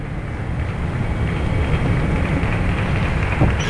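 Arena crowd and hall noise between points, a steady wash of sound that grows gradually louder.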